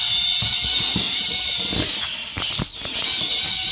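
Lego Technic small angular motors driving a miniature 4x4 buggy through its gear train, a steady high-pitched whine broken by a few clicks. The builder thinks the motors are overheating.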